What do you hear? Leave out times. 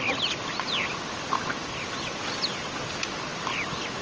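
Wild birds calling: scattered short chirps and whistles over a steady background hiss.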